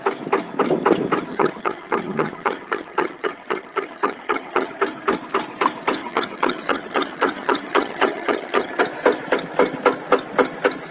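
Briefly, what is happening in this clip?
Yanmar TF150 single-cylinder horizontal diesel running steadily, belt-driving a water pump, with a regular knocking beat.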